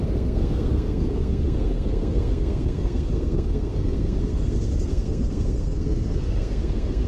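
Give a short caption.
BMW F650 GS Twin's parallel-twin engine running under way, with its note rising and falling several times as it accelerates and eases off, under a heavy low rumble.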